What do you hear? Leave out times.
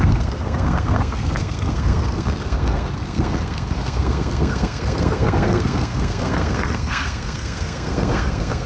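A wildfire burning close by: a steady rushing noise with crackling.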